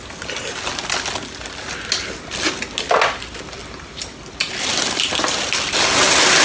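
Plastic seafood-boil bags crinkling and rustling, with scattered small clicks and cracks of corn and shellfish being eaten and peeled by hand; the rustling gets denser about four and a half seconds in.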